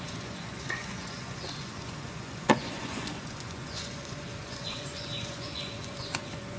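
Chicken roasting on a wire grill over charcoal: a low crackle with scattered ticks as fat drips onto the coals, and one sharp pop about two and a half seconds in. Short high chirps come a few times in the second half.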